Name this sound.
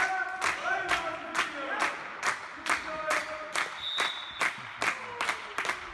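clapping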